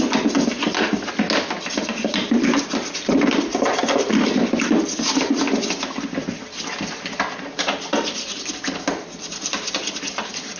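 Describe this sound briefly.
Hard plastic toy parts being washed by hand in a ceramic sink of soapy water: water sloshing and splashing, with irregular clatters and knocks of plastic against plastic and the sink.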